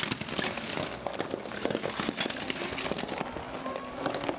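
Mini loader's engine running while it drives and lifts a bucket heaped with broken terracotta roof tiles, over a dense, continuous clatter and crunch of the tile pieces.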